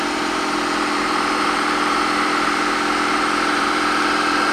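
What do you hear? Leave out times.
Steady machine hum, like an engine or motor running at a constant idle, holding one even pitch with no change in speed.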